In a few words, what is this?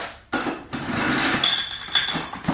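impact driver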